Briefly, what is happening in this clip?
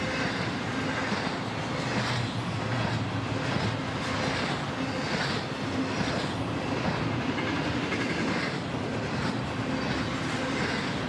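Loaded double-stack intermodal well cars of a freight train rolling steadily past: a loud, continuous rumble of steel wheels on rail with a regular clickety-clack of wheel clicks.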